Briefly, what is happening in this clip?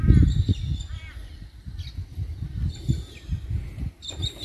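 Wild birds calling, a run of short repeated chirps and some higher thin notes.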